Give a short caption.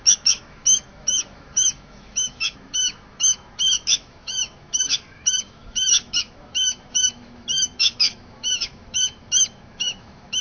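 Fledgling sooty-headed bulbul begging to be fed.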